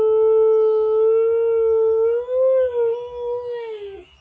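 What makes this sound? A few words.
dog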